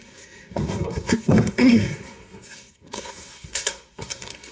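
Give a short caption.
Paper pads being handled and put down.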